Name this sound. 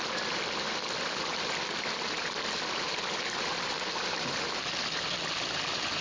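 frying food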